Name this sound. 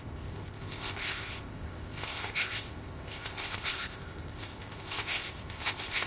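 trading cards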